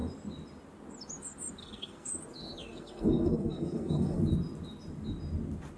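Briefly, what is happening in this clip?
Deep rolling rumble of thunder that fades.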